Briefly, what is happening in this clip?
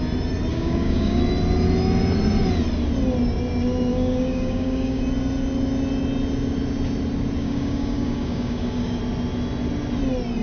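MAN Lion's City G NG313 CNG articulated bus with a Voith automatic gearbox.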